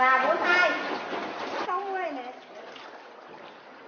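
Voices speaking briefly twice in the first half, then quieter water sloshing and trickling around a hand-rowed boat.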